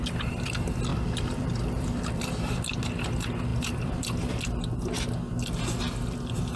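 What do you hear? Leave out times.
A person chewing food with the mouth close to the microphone, with scattered small clicks and scrapes of chopsticks and a plastic spoon against a plastic takeout bowl, over a low steady hum.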